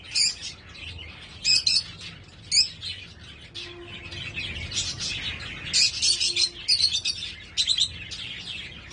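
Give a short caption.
Caged Gouldian finches chirping: a busy run of short high chirps in quick succession, broken by a few short lulls.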